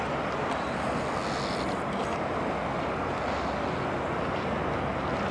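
A boat's engine running steadily with water rushing along the hull, heard from on board; a low, even hum under a constant wash.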